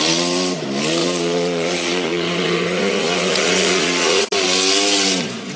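Off-road buggy engine revving hard. Its pitch dips briefly about half a second in, then holds high and steady. Near the end the note falls away as the buggy tips up onto two wheels.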